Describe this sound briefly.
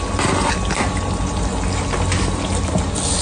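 Hot meat juices sizzling faintly in an aluminium foil baking tray fresh from a very hot oven.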